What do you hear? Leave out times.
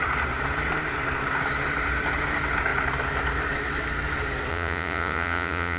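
Snowmobile engine running under the rider, its pitch stepping up and down with the throttle several times, over a steady rushing hiss.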